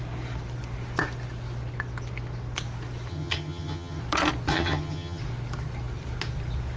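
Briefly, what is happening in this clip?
Handling a pen and paper while drawing at a desk.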